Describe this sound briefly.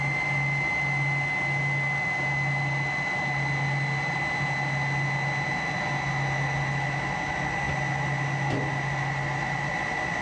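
Tupolev Tu-134's rear-mounted Soloviev D-30 turbofan engines heard from inside the cabin: a steady jet whine with a high tone over a constant rumble.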